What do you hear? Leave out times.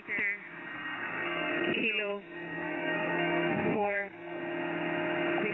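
Shortwave radio static from a single-sideband HF receiver.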